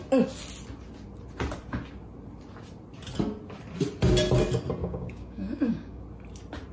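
A metal pot knocking against an aluminium tray as it is turned upside down onto it, followed by a few lighter knocks. A louder metallic clank with a brief ring comes a little past halfway.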